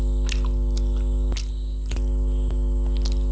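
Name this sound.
mains hum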